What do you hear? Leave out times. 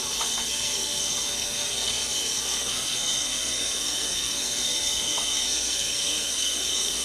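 CCP Star Wars TIE Fighter nano helicopter, a two-channel coaxial, in flight: its tiny motors and contra-rotating rotors make a steady high-pitched whir.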